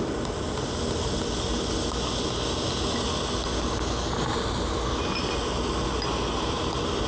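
Baking soda fizzing in a glass of lemon juice and crushed Tums: a steady hiss with scattered small pops as the acid-base reaction gives off carbon dioxide and the foam rises.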